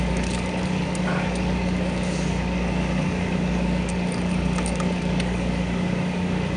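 A steady low motor hum, with a few faint clicks over it.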